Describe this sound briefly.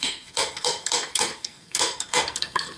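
Metal rod or tube tapped repeatedly down inside a John Deere B fan shaft housing to drive a seal that has not seated fully further down.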